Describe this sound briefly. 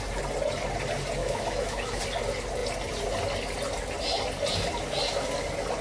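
Water trickling steadily in a garden fish pond.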